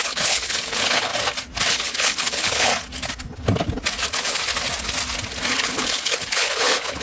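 Plastic bag of dry pasta crinkling as it is handled and opened, with dry pasta poured into a plastic storage container near the end, a dense crackle dotted with small clicks.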